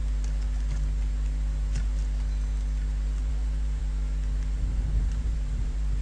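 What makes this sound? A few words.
keyboard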